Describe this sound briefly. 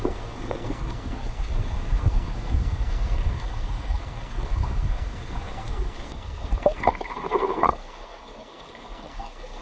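Water heard through a submerged camera: the creek's current makes a low rumble with irregular knocks.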